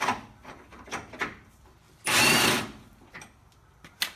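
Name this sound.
power tool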